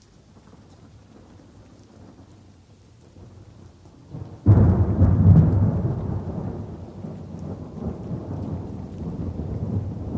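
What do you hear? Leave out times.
Thunderstorm with light rain: low distant rumbling.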